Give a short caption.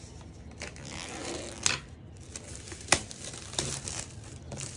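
Clear plastic shrink wrap being torn and crinkled off an iPad box, in rustling bursts, with several sharp knocks of the box against the desk.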